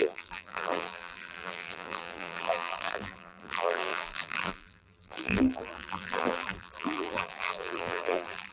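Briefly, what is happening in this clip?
Kayak paddle strokes.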